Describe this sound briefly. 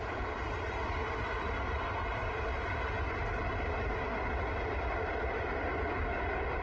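Airbus A380's four jet engines running loudly as the airliner touches down and rolls out on the runway.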